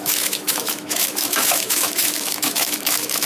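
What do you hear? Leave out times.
Greaseproof paper crinkling and crackling as it is pressed and folded by hand into a metal baking tin, in a continuous run of irregular crackles.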